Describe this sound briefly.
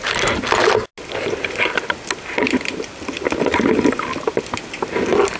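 Underwater recording through a camera housing.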